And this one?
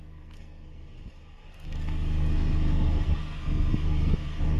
Sound effects > Other mechanisms, engines, machines
clip auto (11)
Auto, Avensis, Toyota